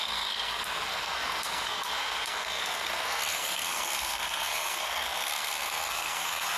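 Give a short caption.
Two-stroke chainsaw running steadily, with scattered sharp crackles over it.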